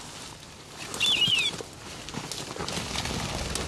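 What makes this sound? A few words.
shotgun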